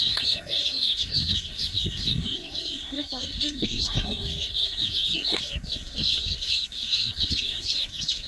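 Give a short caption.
A crowd of baby chicks peeping all at once: a dense, unbroken chorus of high cheeps with no pause.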